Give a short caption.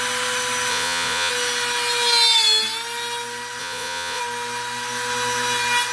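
Handheld electric router with a straight bit spinning up to a steady high whine and cutting a groove into a chest freezer's plastic top trim.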